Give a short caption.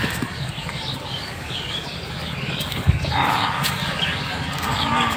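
Goats bleating several times.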